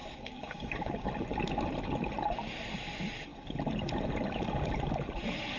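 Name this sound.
scuba regulator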